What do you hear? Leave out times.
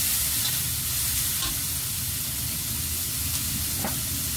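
Shredded cabbage, carrot and wood ear mushroom sizzling in a stainless steel wok while a metal spatula stirs and scrapes through them, with a few sharp clinks of the spatula against the wok.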